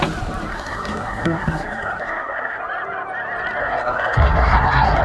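A large flock of snow geese calling, many high yelping honks overlapping into one continuous chatter that grows louder near the end. A low rumble joins in near the end.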